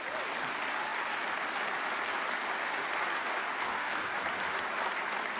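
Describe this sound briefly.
Large audience applauding.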